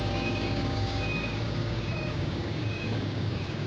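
Street traffic with motor scooters and motorcycles riding past, a steady engine hum. Short, faint, high beeps repeat about every second over it.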